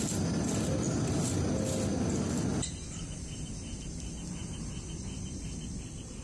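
Outdoor ambience with short bird chirps over background noise. About two and a half seconds in it drops suddenly to a quieter steady hiss with a faint fast pulsing, then fades out near the end.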